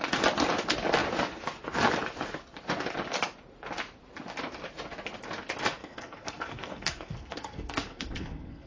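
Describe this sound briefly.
Shiba Inu puppy playing on a wooden floor: its claws and a hard chew bone make quick, irregular clicks and taps.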